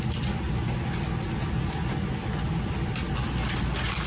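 Soft, scattered patters and rustles as brown sugar is sprinkled by hand over seasoned ribs in a disposable aluminium foil pan, with a few more ticks near the end, over a low steady hum.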